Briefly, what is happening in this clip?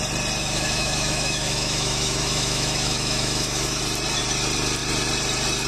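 Ittaly 9 hp power weeder's 177F single-cylinder petrol engine running steadily under load while its rotary tines till the soil.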